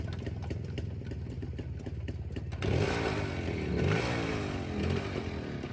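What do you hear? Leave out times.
Motorcycle engine idling steadily with a regular ticking.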